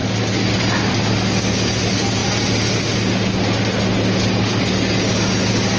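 Flux-cored arc welding: the arc's steady crackling hiss as a bead is run, over a steady low hum.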